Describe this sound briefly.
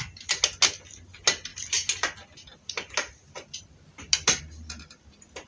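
Hand tools working bolts and metal fittings on a workbench frame.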